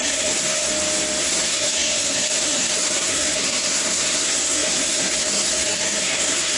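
Bosch Aquatak 125 electric pressure washer running with the trigger held, a steady motor-and-pump hum under the hiss of foam spraying from the detergent-bottle nozzle. It cuts off at the very end.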